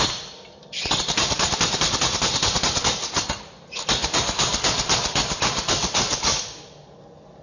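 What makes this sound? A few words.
power hammer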